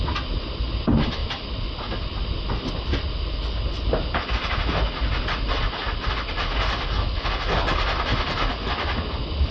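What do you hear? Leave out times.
Scattered clicks and knocks of hand work on engine-bay parts.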